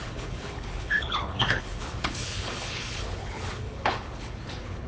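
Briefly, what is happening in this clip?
Hand cleaning: a cloth wiping and rubbing over a painted door and a mirror, in short scrubbing strokes.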